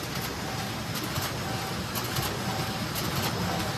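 Production printer running at full printing speed: a steady mechanical running noise with light ticks recurring as printed sheets feed out onto the output stack.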